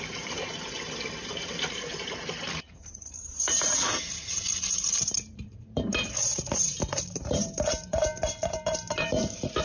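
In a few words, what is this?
rice washing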